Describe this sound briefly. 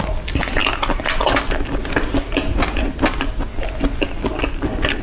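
Close-miked eating of raw shrimp marinated in chili-soy sauce: wet chewing, sucking and lip smacks, with short crunches and clicks as the shells are bitten and peeled.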